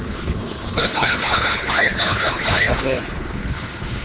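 Distant paramotor engine and propeller droning steadily overhead, with faint voices talking partway through.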